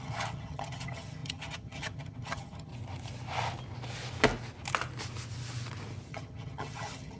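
Hands handling a stitched leather journal cover: soft rustling and sliding of leather and cards in its pockets, with one sharp tap about halfway through, over a steady low hum.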